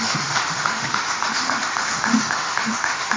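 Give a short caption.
Audience applauding, faint.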